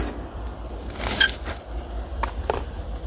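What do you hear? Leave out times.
Pine cones burning in a small stainless-steel mini wood stove, crackling with sharp, irregular pops, a handful of them loud, over a steady low rumble.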